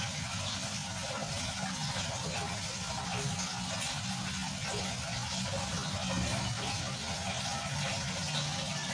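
Aquarium filter or pump water running steadily into the tank, an even splashing flow with a faint low hum underneath.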